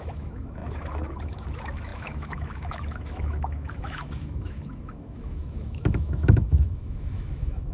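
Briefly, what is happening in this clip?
Kayak being paddled on a lake: the paddle dipping and water splashing and lapping against the hull, over a steady low rumble.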